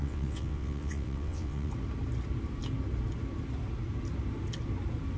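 Eating: a fork clicking and scraping in a takeout bowl, with chewing, in scattered faint ticks. A steady low hum runs under it all.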